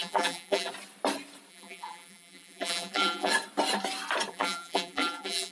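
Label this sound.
spatula and pan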